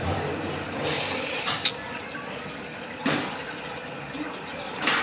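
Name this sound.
slurping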